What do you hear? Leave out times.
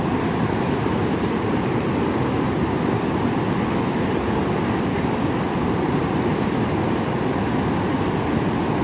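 Fast-flowing river rushing over rocks and rapids: a steady, unbroken rush of whitewater.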